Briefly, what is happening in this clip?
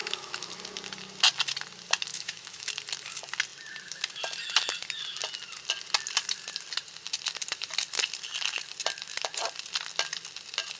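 Halved hard-boiled eggs frying in hot oil in a metal wok: steady sizzling with many small sharp pops.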